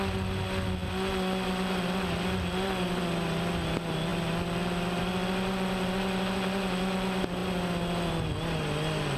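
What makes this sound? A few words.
drone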